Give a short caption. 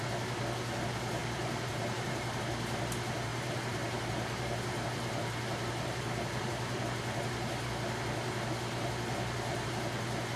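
Whirlpool-built direct drive top-load washer in its rinse spin, the basket spinning at full speed with a steady motor hum and the whoosh of the turning tub.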